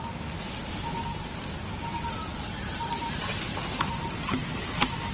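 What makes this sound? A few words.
bird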